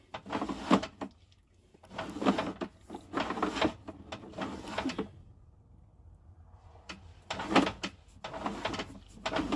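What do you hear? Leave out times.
Sewer inspection camera's push cable being fed by hand down a drain line.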